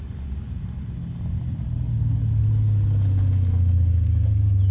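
Toyota Hilux's swapped-in Lexus 1UZ-FE 4.0-litre V8 running as the ute drives along, a low engine note that grows louder about one and a half seconds in and then holds steady.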